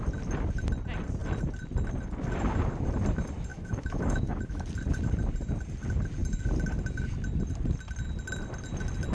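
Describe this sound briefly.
Mountain bike descending a dry dirt singletrack: tyres rolling and crunching over the rough trail while the bike rattles and clatters, with continuous wind rumble on the helmet-camera microphone.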